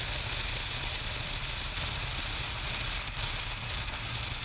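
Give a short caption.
Motorcycle riding at steady road speed, heard from a bike-mounted camera: a loud, unbroken low rumble of wind on the microphone mixed with the engine and tyre noise.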